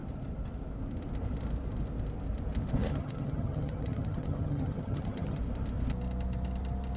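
Road noise inside a moving car: a steady low rumble of engine and tyres on the expressway. A faint steady tone joins near the end.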